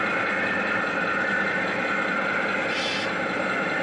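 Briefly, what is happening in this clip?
Radio-controlled scale construction machines running: a steady whine of electric drive motors and gearing that wavers slightly in pitch, over a constant noisy background.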